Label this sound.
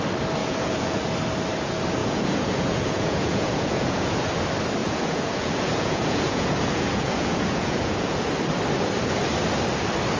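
ocean waves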